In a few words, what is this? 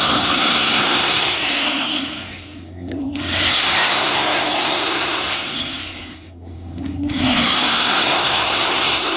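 pruning chainsaw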